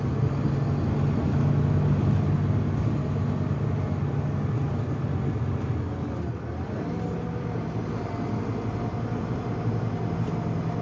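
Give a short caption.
Scania DC9 Euro 6 five-cylinder diesel engine of a Scania K320IB coach running under way. Its note rises and drops several times as the Scania Opticruise gearbox changes gear.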